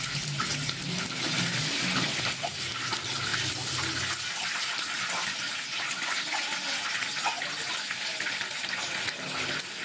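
Hot cooking oil sizzling and crackling steadily around deep-frying wonton-wrapper vegetable fritters in a frying pan, with a low hum underneath that stops about four and a half seconds in.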